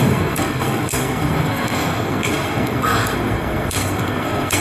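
Chopsticks clicking in a stainless steel pot of braised fish as they pick at the pieces: about seven light, sharp clicks, irregularly spaced.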